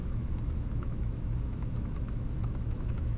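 Typing on a computer keyboard: a quick, irregular run of key clicks as a string of numbers is entered, over a low steady hum.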